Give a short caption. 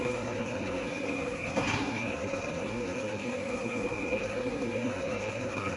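Steady hum of workshop machinery running.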